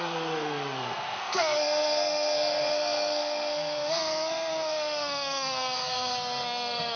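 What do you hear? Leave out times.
Football commentator's long drawn-out "gol" cry for a goal from a penalty kick, held in two breaths.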